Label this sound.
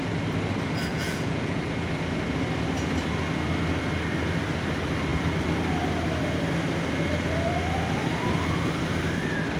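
siren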